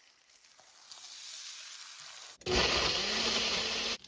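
Eggs sizzling in a frying pan. About two-thirds of the way in, this cuts to a single-serve blender running loudly, its motor whine rising a little as it comes up to speed while blending a thick smoothie.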